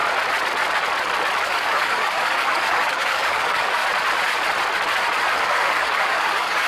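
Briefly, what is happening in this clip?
Steady, even rush of wind from the slipstream blowing over the microphone of a camera on an open-cockpit aircraft in flight, with no distinct engine tone standing out.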